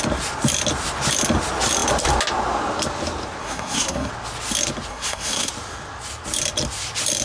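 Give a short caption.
Hand ratchet clicking in a long run of strokes as it turns a 15 mm socket on the upper mounting nut of a rear shock absorber.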